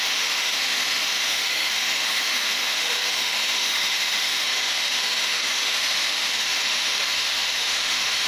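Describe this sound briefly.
Band sawmill blade cutting lengthwise through a large mahogany log: a steady, unbroken sawing noise with a faint high whine, over the running machine.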